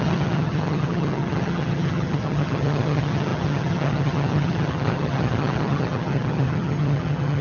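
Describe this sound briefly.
Wind buffeting the microphone over breaking surf and choppy water, with the steady low drone of outboard motors on center-console boats running through a rough inlet.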